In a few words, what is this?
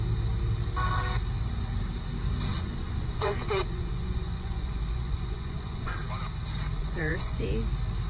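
radio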